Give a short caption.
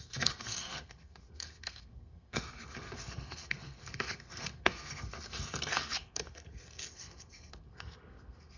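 Translucent glassine paper envelopes crinkling and rustling as they are handled, in irregular crackly bursts with short pauses between.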